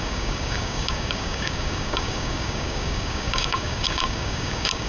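Cat's claws scratching and picking at a window ledge: a few sharp clicks, then an irregular run of about ten quick clicks and scrapes from about three and a half seconds in.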